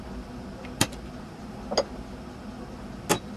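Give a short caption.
Hammer striking a punch held on a block of O1 tool steel, punching the marked hole locations: about eight sharp taps at uneven intervals.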